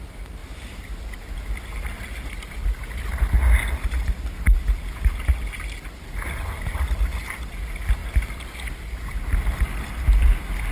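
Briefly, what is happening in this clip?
Wind buffeting the microphone of a kayak-mounted camera, as a low rumble in uneven gusts.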